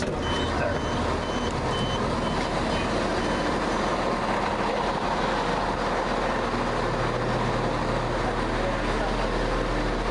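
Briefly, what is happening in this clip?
Running noise of a train heard from inside the carriage.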